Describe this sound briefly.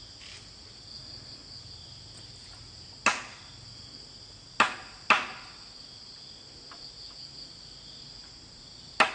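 A chisel struck into a bamboo pole to cut a notch: sharp knocks in irregular groups with long pauses between them.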